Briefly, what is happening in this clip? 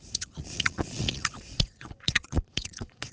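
A person chewing a cookie, a quick, irregular run of crisp crunches.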